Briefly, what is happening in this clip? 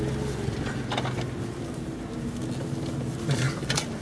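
Suzuki Jimny's engine running steadily at low speed, heard from inside the cabin on a bumpy dirt track, with a few short knocks and rattles from the body.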